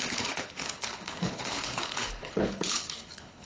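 Potato chip bag crinkling and rustling as a hand reaches in and pulls out chips: a run of sharp, uneven crackles, the loudest about two and a half seconds in.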